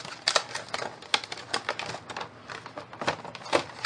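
Clear plastic blister tray of a trading-card collection box crackling and clicking as it is handled, a quick irregular run of sharp clicks.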